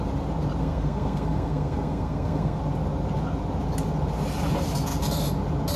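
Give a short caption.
A steady low machine hum, with scattered short crisp crackles and rustles of lettuce leaves being chewed and handled.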